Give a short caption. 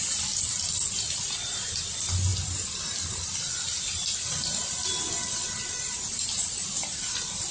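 Batter-coated chicken fingers deep-frying in hot oil in a kadhai: a steady hissing sizzle with scattered small pops.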